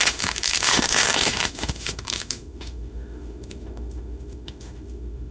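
Foil wrapper of a Panini Mosaic trading-card pack being torn open and crinkled: a dense crackling for the first two seconds, thinning to a few ticks. After that only faint handling noise is left.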